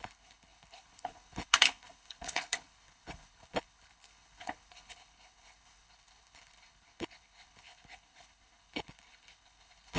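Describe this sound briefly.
Graphite pencil strokes scratching faintly and repeatedly on textured watercolour paper.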